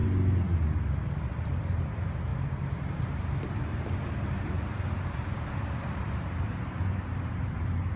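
A car engine running at low revs close by, a steady low drone over even street noise.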